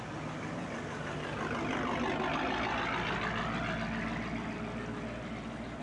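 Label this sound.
car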